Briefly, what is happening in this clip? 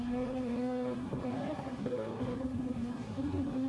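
Group B rally car engines running hard on a gravel stage, the engine note rising and falling as the cars pass.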